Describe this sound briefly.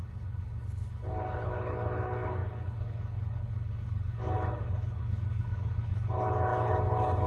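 CSX diesel freight locomotive's air horn blowing a series of blasts: a medium one, a short one, three long ones.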